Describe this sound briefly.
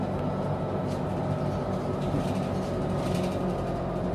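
Mercedes-Benz O530G Citaro articulated bus heard from inside the cabin while under way: a steady low engine and drivetrain drone, with transmission whines gliding up and down in pitch as the bus speeds up and slows.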